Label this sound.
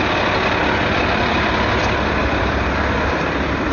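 wheel loader engine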